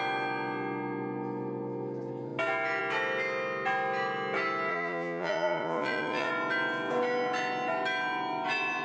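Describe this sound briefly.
The Bruges Belfry carillon heard close up, playing a tune: many tuned bronze bells struck in quick succession, each note ringing on and overlapping the next.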